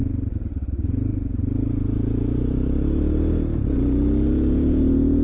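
Zongshen RX3's 250 cc single-cylinder engine accelerating away under way. Its pitch climbs steadily, dips sharply at a gear change about two-thirds of the way through, then climbs again.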